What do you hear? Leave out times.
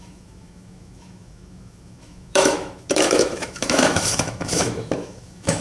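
A metal spoon clinking and scraping against a steel mixing bowl as spices are added to raw chicken, in irregular bursts.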